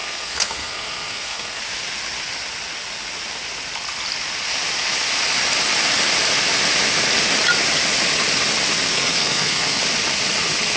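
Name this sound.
dry ice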